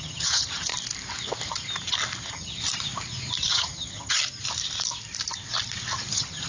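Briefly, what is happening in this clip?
Chickens clucking, mixed with irregular short crackles and rustles of dry leaves on the ground.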